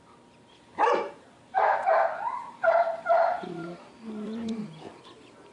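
A dog barking in play, about five sharp barks in quick succession, followed by softer, lower grumbling sounds.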